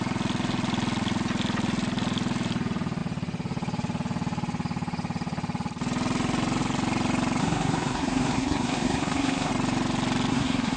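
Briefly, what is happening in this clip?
Two-wheel hand tractor's single-cylinder diesel engine running steadily as it drives the tractor along a field track.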